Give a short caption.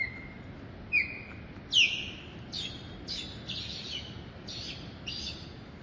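Osprey calling.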